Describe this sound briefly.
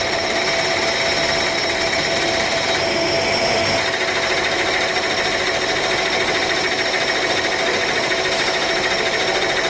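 Two τDISC direct drive servo motors indexing their arms back and forth at very high speed.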